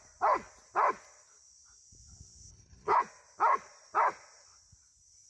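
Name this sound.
dog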